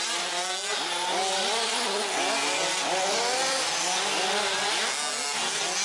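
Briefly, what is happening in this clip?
Several 1/5-scale RC racing trucks' small two-stroke petrol engines revving hard and easing off as they race, their whining pitches rising and falling in overlapping waves.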